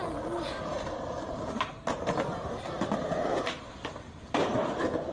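Skateboard wheels rolling on pavement, then several sharp clacks of the board striking the ground, the loudest about two-thirds of the way in, and a short noisy burst near the end.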